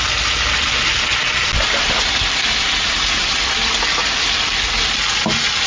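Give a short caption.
Pork pieces sizzling as they fry in a metal wok.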